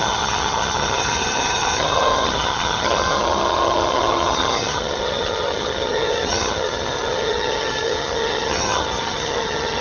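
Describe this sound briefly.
Electric motors of a large ride-on toy excavator whining steadily as the boom and bucket move and dig into soil, the pitch stepping up and down as each motion starts and stops.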